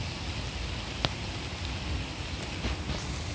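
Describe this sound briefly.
Light rain falling steadily, an even hiss.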